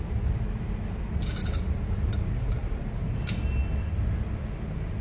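Several light, sharp clicks of small metal hand tools, tweezers and a soldering iron tapping on a metal PCB holder, the sharpest about three and a half seconds in and near the end, over a steady low hum.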